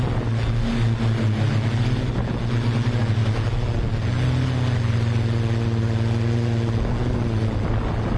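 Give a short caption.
Multirotor drone's electric motors and propellers humming steadily.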